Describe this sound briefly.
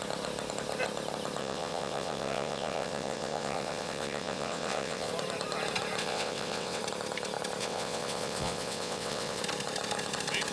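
Small combustion engine of a model tractor running steadily with a fast, buzzing note.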